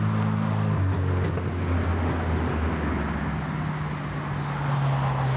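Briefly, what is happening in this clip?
Older Toyota Corollas driving up a hill road and past, one after another, their engines revving up and down through gear changes.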